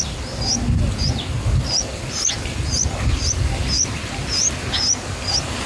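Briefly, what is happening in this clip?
Bulbul nestlings cheeping in the nest.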